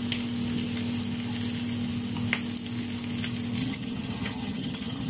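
Pork neck steaks sizzling in hot oil: a steady hiss with a few sharp crackles, over a low steady hum.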